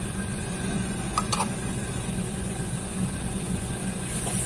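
Steady low roar of a restaurant wok station's gas burner and extractor hood, with a metal ladle clinking against the wok two or three times about one and a half seconds in.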